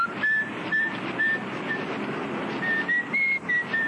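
A series of short, high whistled notes, about two a second, climbing in pitch at first and then holding near one pitch, over a steady noisy background.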